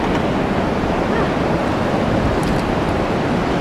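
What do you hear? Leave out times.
Steady rush of fast, turbulent river water around a small boat, with wind buffeting the microphone.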